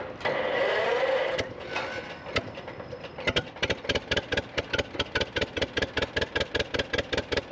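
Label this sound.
tractor engine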